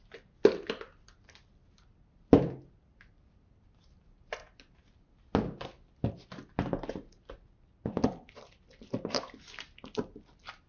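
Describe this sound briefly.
Slime being squished underfoot by high-heeled platform sandals: many short, irregular wet squelches mixed with taps of the chrome platform soles and stiletto heels on a hard floor.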